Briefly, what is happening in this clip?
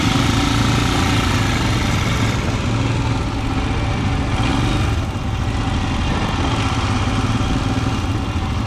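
Several motorcycle engines idling together in a group.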